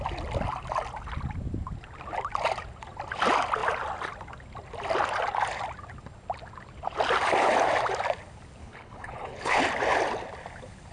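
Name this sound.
boat hull water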